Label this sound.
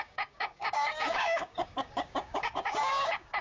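chicken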